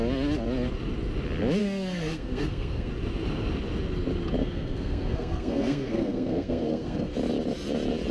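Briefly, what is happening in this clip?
Motocross bike engine running close up as it is ridden on a dirt track.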